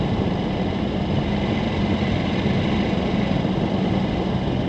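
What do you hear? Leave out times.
KTM 1290 Super Adventure's V-twin engine running under way at a steady road speed, over an even rush of wind and road noise.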